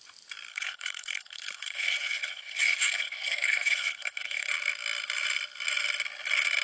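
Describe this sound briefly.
The underwater fishing camera's own sound track from inside its housing at depth.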